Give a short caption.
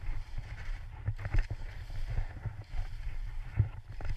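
Downhill skiing in snow heard on a body-mounted camera's microphone: a steady wind rumble on the microphone, with the hiss and scrape of skis through the snow and irregular knocks from the turns.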